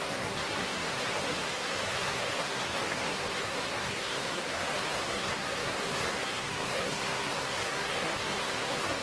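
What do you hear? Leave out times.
Loud, steady rush of flowing river water, an even hiss that never lets up.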